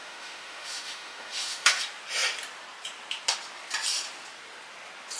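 Metal utensils clinking and scraping against dishes during a meal, a scatter of short scrapes and a few sharp clinks, the sharpest about one and a half seconds in.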